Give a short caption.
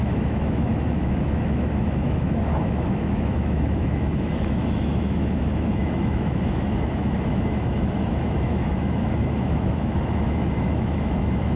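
Steady running noise inside the passenger cabin of a Tohoku Shinkansen Hayabusa train at speed: a continuous deep rumble from the running gear and track, with a thin steady high tone above it.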